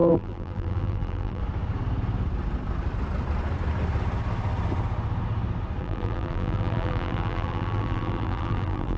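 Motorcycle running steadily on the road, a low, even engine and road rumble.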